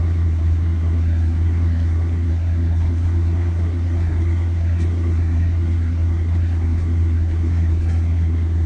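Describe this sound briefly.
Polaris Ranger Diesel's Kohler 1028 cc three-cylinder diesel engine running steadily as the UTV drives, heard from inside the cab.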